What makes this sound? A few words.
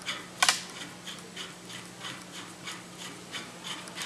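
gear puller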